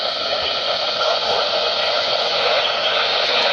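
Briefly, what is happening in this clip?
Steady hiss of radio static from a receiver.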